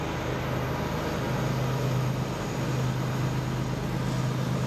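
Canadian Pacific diesel-electric freight locomotives approaching under power: a steady engine drone with a low pulsing rumble beneath it.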